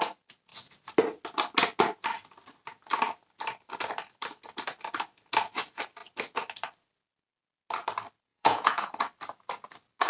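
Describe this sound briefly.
Hand screwdriver driving Torx screws into the plastic housing of a Dyson Cinetic Big Ball cyclone unit.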